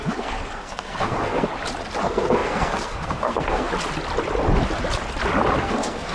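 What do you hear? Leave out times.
Fast, high river water rushing and splashing against a kayak's hull and paddle, in a run of short splashes.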